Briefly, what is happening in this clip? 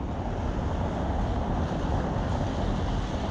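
Heavy rain pouring on a city street, a steady hiss with a low rumble of wind on the microphone, growing slightly louder.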